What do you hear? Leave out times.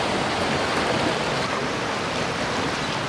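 Fast-flowing floodwater of a swollen river rushing past a bridge pier, a steady watery rush with wind noise on the microphone.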